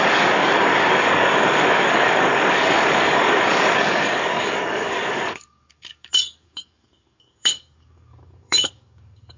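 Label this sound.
hammer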